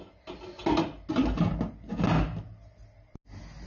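Glass lid being set onto a stainless-steel steamer pot: a few short knocks and clatters, the loudest a little past two seconds in.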